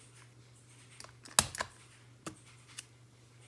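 A few sharp clicks and knocks from a clear acrylic stamp block being pressed onto paper and lifted off a craft mat. The loudest knock comes about one and a half seconds in, over a low steady hum.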